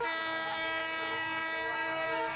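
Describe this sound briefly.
EMD WDP-4B diesel locomotive's dual-tone horn sounded in long, continuous blasts as it approaches at speed.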